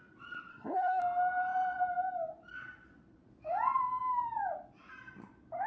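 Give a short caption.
Small Chihuahua-type dog howling.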